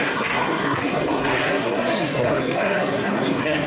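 Indistinct chatter of several voices in a large, echoing hall, with a few brief sharp clicks.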